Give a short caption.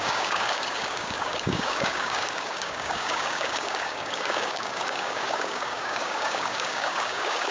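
Small waves lapping against a concrete boat ramp and rocky lake shore: a steady, soft wash of water with faint crackles.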